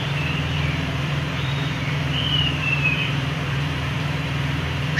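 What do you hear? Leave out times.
Room ambience: a steady low hum.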